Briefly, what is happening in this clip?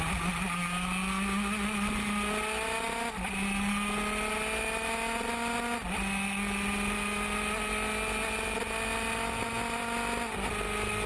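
125cc superkart's single-cylinder two-stroke engine at racing speed.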